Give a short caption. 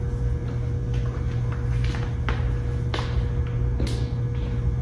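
Footsteps of a runner jogging in running shoes on a concrete shop floor: a series of short, soft taps at irregular spacing, over a steady low hum.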